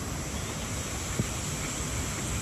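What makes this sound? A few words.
birds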